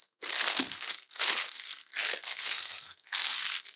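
Clear plastic bag crinkling in several bursts as it is handled and pulled open around a folded tripod.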